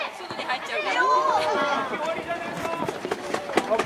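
Several voices calling and shouting across an open pitch during a children's soccer game, some of them high-pitched, with a few short knocks among them.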